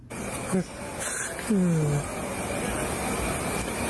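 Loud, steady rushing hiss on a police body camera's microphone, cutting in a moment after the start, with faint voices buried in it.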